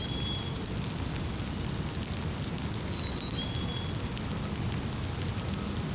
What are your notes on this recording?
Recorded on a snowy March day in the parking lot of the boat launch at Willow River State Park. Wet snow flakes can be heard falling on the ground, Recorded using Zoom h5